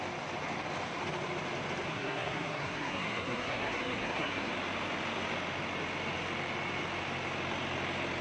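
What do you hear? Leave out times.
John Deere 5075E tractor's three-cylinder diesel engine running steadily under load as it drives a PTO rotary tiller through soil and chopped banana plants.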